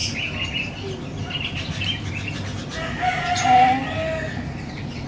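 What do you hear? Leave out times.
Baby lovebirds chirping in short, high calls.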